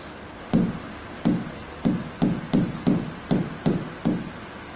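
A pen writing on an interactive whiteboard: a string of about a dozen short taps and strokes, roughly three a second, as a word is handwritten.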